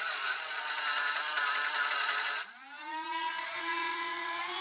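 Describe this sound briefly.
Dremel rotary tool spinning a burr against the inside of a chrome-plated steel socket, grinding the chrome coating off its flats. The motor whine wavers in pitch as the burr bites.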